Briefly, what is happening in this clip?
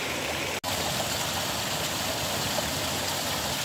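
Water gushing from a pipe outlet and splashing onto stones in a shallow stream, a steady rushing splash.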